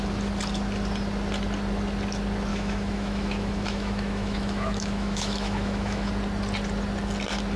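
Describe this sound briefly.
A steady low electrical hum. Scattered soft clicks of eating and of utensils or dishes are heard over it.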